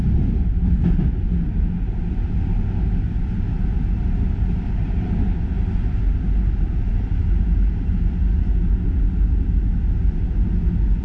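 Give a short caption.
Metro train running through a tunnel, heard from inside the carriage as a loud, steady rumble with a few faint clicks.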